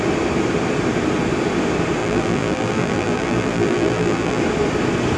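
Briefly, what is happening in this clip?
Steady running noise of a roll-to-roll plastic-film machine, its rollers carrying the film web, with a faint high whine over it.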